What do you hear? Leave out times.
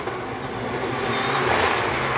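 Rally car engines at full throttle on a gravel stage, revving hard, the note climbing through the gears and dropping at each shift, over a hiss of tyres on gravel.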